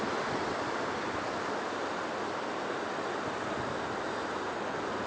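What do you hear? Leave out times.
Steady rushing noise of wind and passing water aboard a moving river cruise ship.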